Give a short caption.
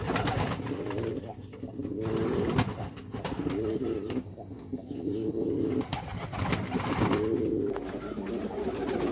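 Domestic pigeons cooing over and over in their loft, several birds at once.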